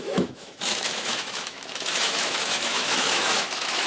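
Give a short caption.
Heavy brown kraft packing paper being pulled out of a cardboard shipping box and crumpled. A few light rustles and knocks come first.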